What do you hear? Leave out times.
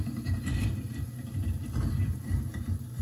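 InSinkErator garbage disposal running with a steady motor hum and low churning rumble as it grinds popcorn and other food scraps washed into it, with irregular clicks as pieces drop in.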